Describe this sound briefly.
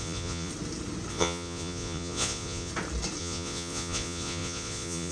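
Sliced smoked sausage sizzling in a hot frying pan, a steady faint hiss, with a few light clicks of a utensil against the pan as pieces are lifted out.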